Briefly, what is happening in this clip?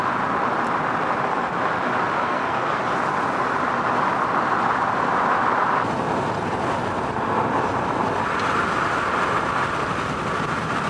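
Water rushing down a rocky cascade at the top of a waterfall, a steady hiss.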